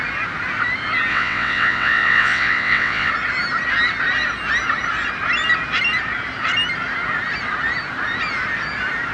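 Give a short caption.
A flock of gulls calling continuously, many overlapping cries at once.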